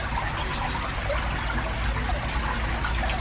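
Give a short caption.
Shallow stream trickling and babbling steadily over stones between concrete channel walls, with a low steady rumble of road traffic underneath.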